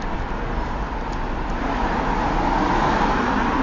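Street traffic: a steady rumble with a motor vehicle's engine running close by, its hum growing stronger from about halfway through.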